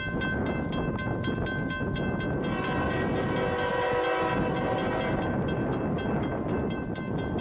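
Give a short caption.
Diesel freight locomotive's multi-note air horn sounding four blasts: long, long, short, long, the pattern blown for a grade crossing, as the train draws near. Diesel engines rumble and steel wheels click over the rail joints as the locomotives and empty hopper cars roll past.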